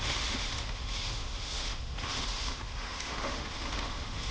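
Wind rushing over a GoPro's microphone as a downhill mountain bike rides down a trail, a steady low rumble with a hiss that swells and fades every half second or so.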